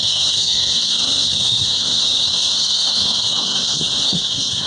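Katydids singing in chorus: a steady, high-pitched buzz that goes on without a break.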